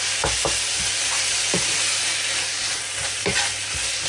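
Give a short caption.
Ground beef and chopped onion sizzling in a non-stick frying pan, stirred and broken up with a wooden spoon, with a steady sizzle and scattered knocks of the spoon against the pan.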